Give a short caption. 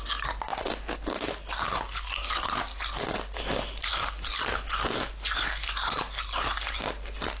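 Chunks of ice being bitten and chewed close to the microphone: a dense, irregular run of crisp crunches and cracks that keeps going throughout.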